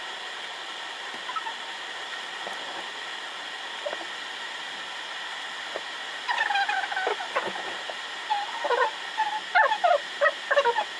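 A steady low hiss, then from about six and a half seconds in, quiet indistinct talking in short phrases.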